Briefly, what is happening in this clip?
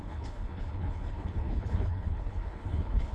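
Steady low rumble of a moving train heard from inside the carriage, with a thin steady high tone and scattered faint wheel clicks.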